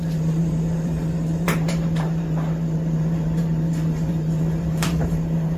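A steady low hum from a household appliance, with a few light clicks and taps as a kitten bats a small plastic clip toy about on a tile floor.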